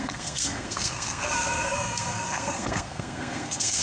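A few light clicks of a Toroflux toy's thin metal rings being handled, with a faint steady buzzing hum for about two seconds in the middle.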